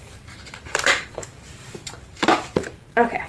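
An eyeshadow palette and its cardboard box being handled and closed: a few sharp clicks and knocks, the loudest about half a second in, with light rustling of the packaging.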